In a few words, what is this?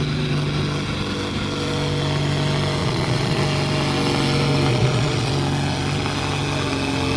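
tractor engine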